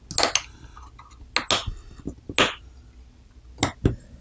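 Sharp plastic clicks and snaps, four louder ones spread over a few seconds with fainter ticks between, as a plastic pry tool pops a smartphone's loudspeaker assembly loose from the midframe.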